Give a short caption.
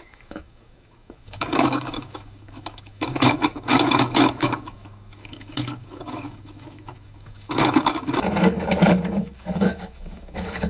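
Metal parts and tools handled on a workbench with scattered clicks and knocks.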